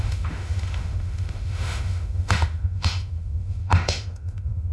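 Wood fire crackling in a wood stove: four sharp pops from the burning logs between about two and a half and four seconds in, over a steady low rumble.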